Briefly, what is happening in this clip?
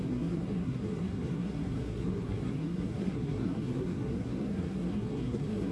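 Cabin noise of a Boeing 737-800 taxiing: its engines run at idle with a steady low hum and rumble, and a constant tone sits under it. The sound stays even throughout.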